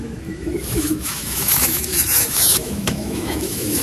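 Domestic pigeons cooing, a low continuous murmur of overlapping coos.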